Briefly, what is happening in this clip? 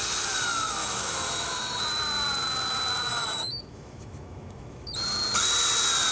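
Power drill driving screws into a metal drawer slide, in two runs.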